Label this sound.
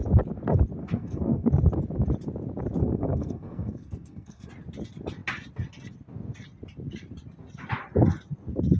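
wind noise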